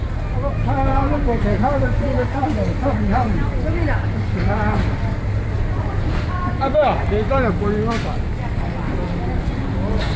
Zhongzheng Rd., Xizhi Dist., New Taipei City - Traditional markets